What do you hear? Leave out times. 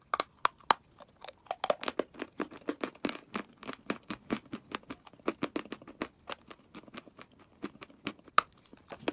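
A person biting and chewing a chunk of dry chalk: a dense run of crisp, dry crunches, with a few short pauses between bites.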